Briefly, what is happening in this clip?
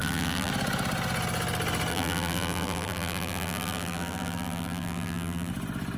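Single-cylinder diesel engine of a two-wheel walking tractor, running steadily while it pulls a trailer loaded with rice sacks. The engine speed shifts several times.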